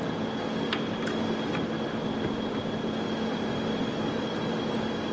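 Steady background hum with a thin high-pitched whine, and a few faint clicks as a stubby screwdriver works the small screws out of the front of a shift knob.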